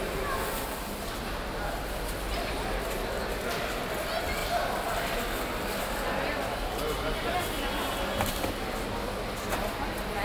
mercado de ceuta, binaural recording listen with headphones!
mercado de ceuta, market in ceuta, centro, cente, binaural recording, comercio, carniceria, cafe, patio, paseo
Ceuta, Spain, 15 July, 15:33